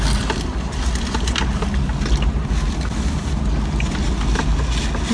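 People chewing food and rustling paper wrappers inside a car, scattered small clicks and crackles over a steady low rumble.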